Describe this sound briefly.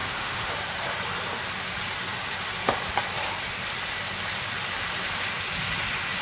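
Bitter melon, pork and egg sizzling in a frying pan as they are stir-fried.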